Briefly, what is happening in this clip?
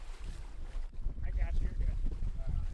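Wind buffeting the microphone, a loud low rumble that surges and eases in gusts, over water washing along the side of a moving boat's hull.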